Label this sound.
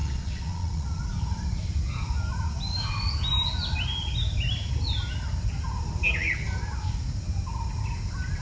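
bird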